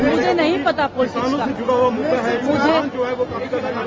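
Speech: a woman answering reporters in a press scrum, with chatter from other voices around her.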